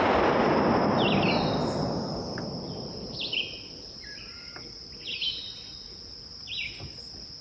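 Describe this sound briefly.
Insects droning steadily on one high note, with scattered short bird chirps and a few sharp clicks.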